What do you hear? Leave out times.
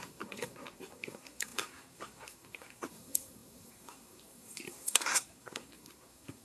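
Close-up crunching and chewing of a crunchy chocolate ice cream dessert, a steady run of sharp, irregular crackles as the bites are chewed.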